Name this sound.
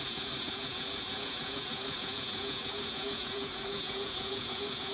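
pneumatic system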